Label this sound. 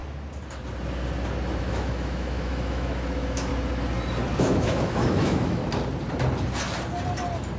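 truck engine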